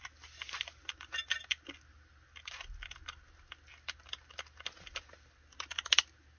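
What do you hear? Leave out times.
Chinchillas gnawing and nibbling on wooden chew toys and treats: faint, irregular small crunches and clicks.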